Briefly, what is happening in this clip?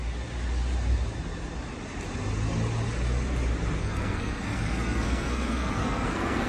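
Road traffic on a city street.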